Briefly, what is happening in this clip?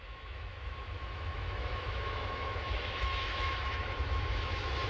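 Four-engine Airbus A380 jet airliner flying low overhead.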